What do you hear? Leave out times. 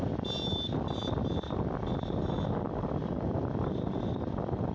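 Steady road noise from riding in a moving vehicle: the engine running and air rushing over the microphone.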